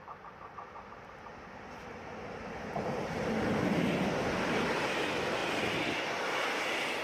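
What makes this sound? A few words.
freight train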